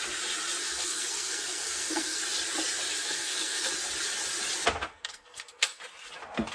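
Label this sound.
faucet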